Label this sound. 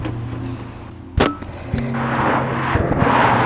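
road traffic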